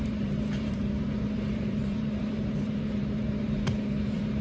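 Steady machine hum with one even tone and a low rumble under it, like a running household appliance or fan; a single light click about three and a half seconds in.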